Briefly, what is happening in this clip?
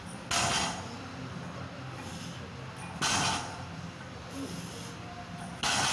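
A deadlift barbell loaded with 190 kg of Rogue bumper plates touching down on a rubber mat between reps.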